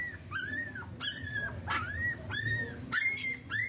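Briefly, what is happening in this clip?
Puppies crying.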